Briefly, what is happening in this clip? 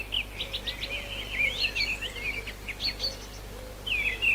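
Songbirds singing in short, quick chirping phrases, on and off with brief pauses, faint over a low steady background hum.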